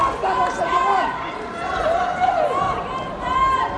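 Indistinct background voices in an arena, several people talking and calling out at once over a low murmur.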